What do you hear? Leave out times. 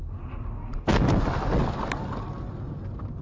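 Car collision.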